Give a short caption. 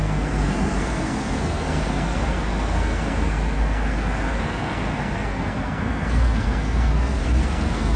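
Road traffic.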